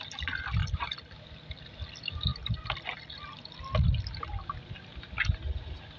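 Water poured into a metal bowl of pumpkin and coconut-milk agar mixture while a metal spoon stirs it: irregular splashing and sloshing with occasional short knocks.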